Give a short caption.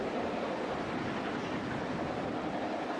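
SR Schools class three-cylinder 4-4-0 No. 925 'Cheltenham' steam locomotive working a train of coaches, growing steadily louder as it approaches.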